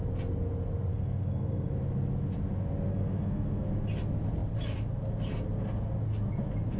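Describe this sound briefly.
City bus running at steady speed, heard from inside the cabin: a constant low engine and road drone with a faint whine that drifts slowly in pitch, and scattered light rattles and clicks.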